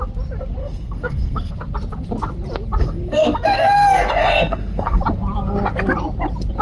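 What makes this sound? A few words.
chicken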